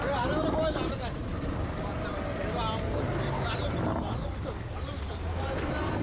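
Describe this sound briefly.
Several men's voices talking and calling out, over a steady low rumble of the boat and wind on the microphone.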